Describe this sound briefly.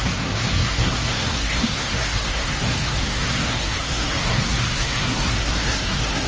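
Steady even hiss with a low hum underneath, unchanging throughout, with no distinct strokes or knocks standing out.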